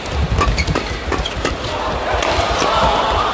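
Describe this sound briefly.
Badminton rally.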